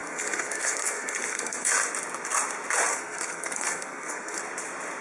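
Foil wrapper of a football trading card pack being torn open and crinkled, with the sharpest crackles in the middle.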